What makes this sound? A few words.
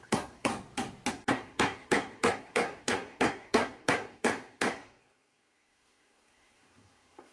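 wood chopping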